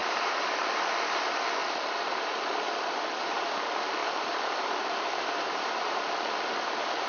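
Outdoor air conditioner condenser unit running, its top-mounted fan blowing a steady, even rush of air.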